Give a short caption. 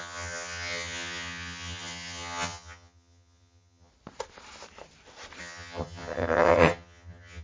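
Cardboard shipping box being torn open by hand.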